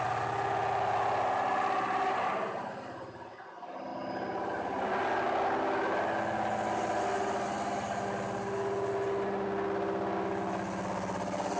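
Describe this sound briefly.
Four-head automatic stone calibrating machine running, its electric motors giving a steady mechanical hum with several held tones.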